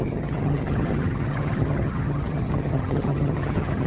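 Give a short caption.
Wind rushing over the microphone and a mountain bike's tyres rolling fast down a dirt trail, with occasional knocks as the bike hits bumps.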